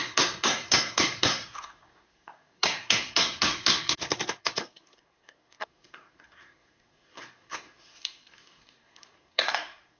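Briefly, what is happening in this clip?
Hammer driving a chisel into the wall around an old switch back box to chip out the plaster.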